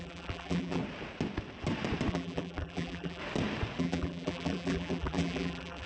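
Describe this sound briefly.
Fireworks display: a dense, continuous barrage of aerial shell bursts, bang after bang with crackling between.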